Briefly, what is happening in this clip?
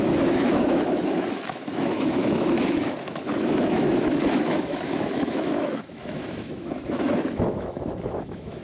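Wind rushing over the microphone of a point-of-view camera during a run down a snow slope, mixed with the scrape of the rider's edges on the snow.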